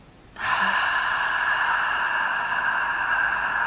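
A woman's long, steady exhalation blown out through the mouth as a hiss, starting about half a second in: the slow, controlled out-breath of a diaphragm-strengthening breathing exercise.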